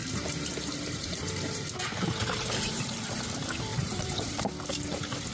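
Kitchen tap running a steady stream of water into the sink, with one sharp click just under four and a half seconds in.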